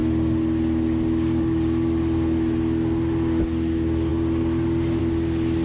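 Motorboat engine running at steady cruising speed, its pitch holding even, with a steady rush of water and wind as the boat planes across the lake.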